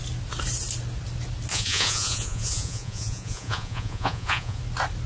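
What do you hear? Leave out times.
Rustling and crinkling handling noises from things being moved about and rummaged through.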